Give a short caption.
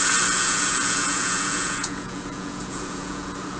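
A draw on a vape: air and the firing coil hiss steadily through a Medusa atomizer with a 0.18-ohm coil, run at 90 watts on a Hugo Vapor Boxer V2 box mod.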